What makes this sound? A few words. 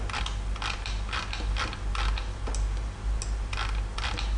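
computer mouse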